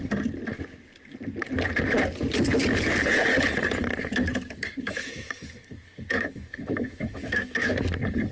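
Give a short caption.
A large corvina splashing and thrashing against the side of a kayak as it is hauled aboard.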